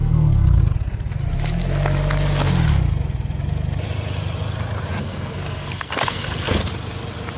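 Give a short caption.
Car engine running at low speed as its tyre rolls over and crushes objects on asphalt, with a few sharp cracks and pops as things give way.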